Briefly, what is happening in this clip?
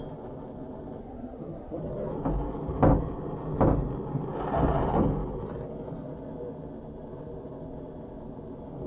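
Handheld gas torch on a yellow fuel cylinder burning with a steady roar while its flame heats a copper pipe joint behind the shower wall.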